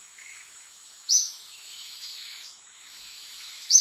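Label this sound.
bird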